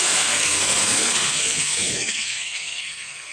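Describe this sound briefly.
D12-5 black-powder model rocket motor igniting and burning at liftoff.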